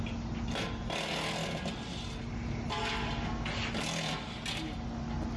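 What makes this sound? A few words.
small engine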